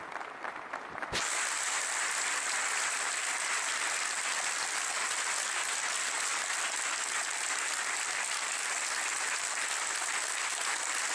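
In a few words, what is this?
applause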